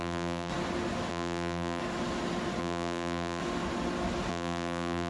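Steady mechanical noise: an even whooshing hiss with a constant low whine in it, from a fan or blower running.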